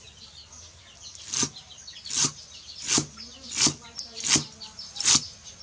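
Cleaver chopping leafy green herbs on a thick round wooden chopping block: six steady chops, about one every three-quarters of a second, starting almost one and a half seconds in.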